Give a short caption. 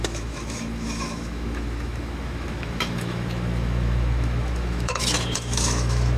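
Metal spatula scraping and stirring thick curry in an aluminium kadai.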